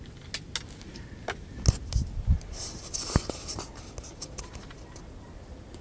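Handling noise from a small action camera being gripped and repositioned: scattered clicks and scrapes, a cluster of low knocks about one and a half to two seconds in, and a sharp click about three seconds in.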